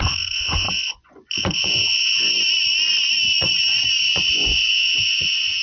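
Fishing reel's clicker buzzing without a break as a hooked fish pulls line off against the drag; the anglers take the fish for a tuna. The high buzz wavers in pitch as the line speed changes and cuts out briefly about a second in.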